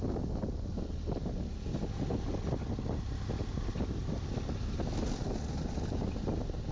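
Heavy wind rumble buffeting the action camera's microphone while riding a BMW F 800 GS Adventure motorcycle on a dirt road, with the bike's parallel-twin engine running underneath.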